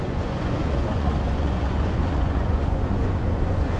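Engine of a small Isuzu box truck running close by, a steady low hum, over the hubbub of a crowded shopping street.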